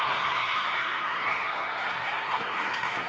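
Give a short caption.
Youth volleyball rally on a hardwood gym court: the ball is struck and bounces on the floor, with players and spectators repeatedly shouting and cheering in a large echoing hall.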